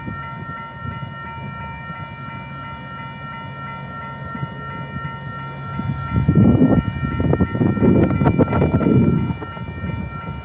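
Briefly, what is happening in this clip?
Level crossing warning bell ringing steadily while a TasRail TR class diesel-electric locomotive approaches hauling a freight train up a grade, its engine growing louder.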